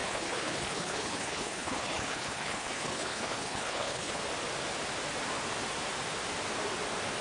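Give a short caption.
Steady, unbroken rushing of a large indoor waterfall, an even roar of falling water that does not change in level.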